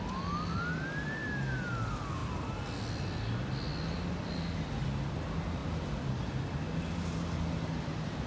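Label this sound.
siren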